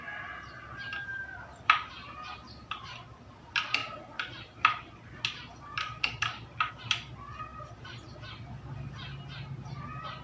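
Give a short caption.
Chickens clucking.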